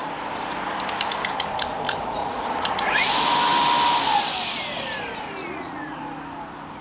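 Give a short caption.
Toro 60V Flex-Force battery string trimmer run on the trigger.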